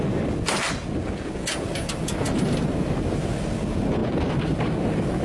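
Wind buffeting the microphone and water rushing past the hull of a patrol boat under way at speed. About half a second in comes a brief burst of crackle, then a quick run of short sharp clicks between about one and a half and two and a half seconds in.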